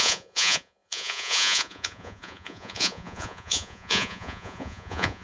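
Cordless impact driver and socket backing out the regulator rectifier's mounting bolts: short bursts of the driver among sharp clicks and clinks of the socket and bolts.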